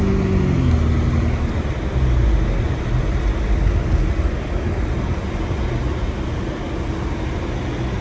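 Car driving through deep snow, heard from inside the cabin: a steady engine hum that drops in pitch about half a second in, then a low rumble and hiss of the tyres pushing through the snow.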